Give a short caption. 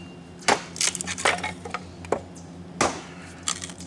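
White oak being chopped into kindling.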